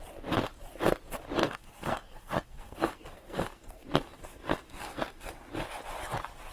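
A mouthful of crushed ice being chewed, crunching steadily about twice a second.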